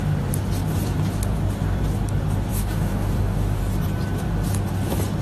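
Metal knitting needles working fabric-strip yarn: faint, irregular small clicks of the needles with scratchy rubbing of the yarn as stitches are made.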